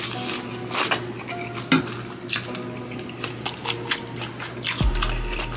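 Close-up chewing of a bite of corn on the cob, with wet smacks and scattered sharp crunchy clicks.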